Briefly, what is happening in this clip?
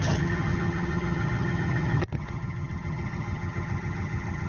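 Ford 6.9 L IDI V8 diesel warm start.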